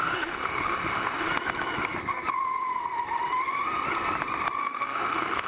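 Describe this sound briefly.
Onboard sound of a radio-controlled truggy (a Hong Nor X2CRT under a Tonka truck body) being driven. Its motor's pitch rises and falls continually with the throttle over the rattle and rumble of the chassis and tyres.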